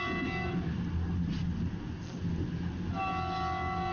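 A train horn sounding a steady multi-note blast that cuts off just under a second in, then sounding again about three seconds in, over the low rumble of the train running on the track, heard from the cab.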